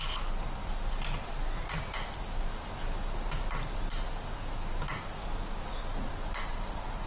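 Irregular sharp plastic clicks and taps, about nine in all, from hands handling a small plastic 1/16 RC truck and its transmitter, over a steady low hum.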